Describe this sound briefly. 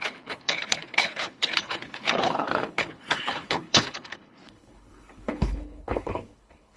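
Metal hardware clicking and clinking as M8 bolts, washers and lock nuts are handled and set into a roof-rack mounting rail.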